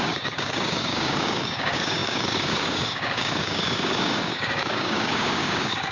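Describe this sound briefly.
Stationary diesel engine chugging steadily and driving a belt-driven grinding wheel that grinds the teeth of a sawmill blade, the abrasive grinding and the engine's even knocking mixed together.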